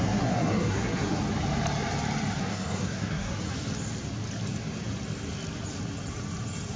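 A motor vehicle running nearby: a steady low rumble with road noise that starts loud and fades slowly.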